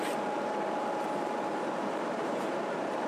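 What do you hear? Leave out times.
Steady cabin noise inside a Boeing 777 airliner: an even rushing hum with a thin steady whine running through it.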